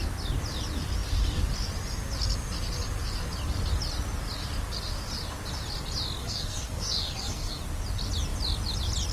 Chapel Fields, Helperthorpe, Malton, UK - approaching thunderstorm ...
approaching thunderstorm ... mics through pre-amp in SASS ... background noise ... traffic ... bird calls ... wood pigeon ... house sparrow ... tree sparrow ... house martin ... starling ... collared dove ... swift ...